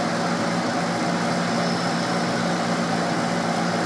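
Steady whirring hum and hiss of a running fan, with a constant low drone under it.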